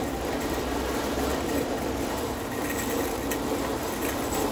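Shopping cart being pushed across parking-lot asphalt, its wheels and wire basket giving a steady rolling rattle.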